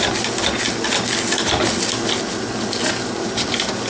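Light, irregular clicks and taps of a steel nut driver turning a screw in the dishwasher motor's sheet-metal mounting brace, loosening it to free the motor, over a faint steady hum.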